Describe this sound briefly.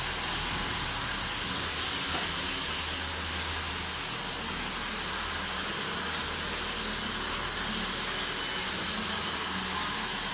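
ScotRail Class 158 diesel multiple unit, two units coupled, drawing into the platform.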